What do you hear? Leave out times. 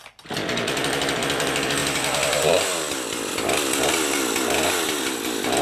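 20-inch Poulan two-stroke chainsaw being pull-started: a few pulls of the starter cord with short sputters.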